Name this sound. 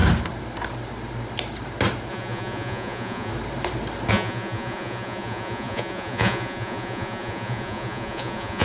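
plastic bottle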